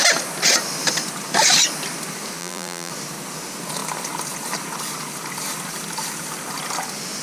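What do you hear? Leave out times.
Handling noises from camp gear: a small metal canister and its lid clinking, scraping and rustling in short separate bursts.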